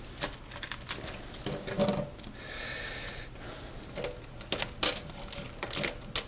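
Goose eggshell cracking and crunching as an unhatched egg is broken apart by hand, with shell fragments ticking onto a stainless steel sink: an irregular run of sharp clicks and crackles, with a brief soft hiss about two and a half seconds in.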